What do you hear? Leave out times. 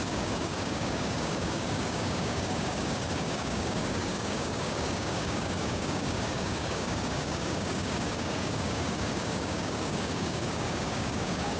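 Muddy floodwater of a river swollen by heavy rain rushing through rapids.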